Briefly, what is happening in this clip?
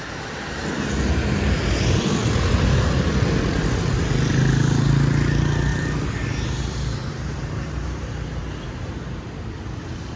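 City road traffic: motor scooters and cars driving past on a wide street.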